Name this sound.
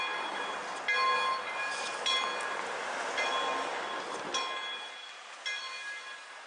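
locomotive bell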